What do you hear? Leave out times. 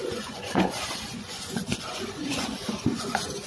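A plastic-covered hand pressing and working crumbly flour dough in a metal bowl: soft rustling and scraping.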